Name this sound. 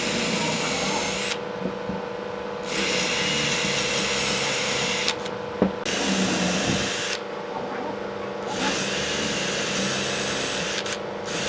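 electric drill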